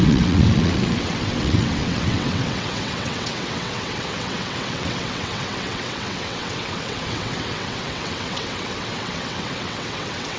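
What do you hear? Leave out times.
Thunderstorm in a forest: steady rain hissing throughout.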